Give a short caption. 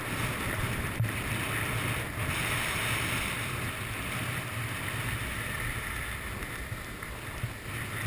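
Skis sliding over packed snow, a steady hiss with a low rumble of wind on a GoPro's microphone. A few sharp knocks break through it.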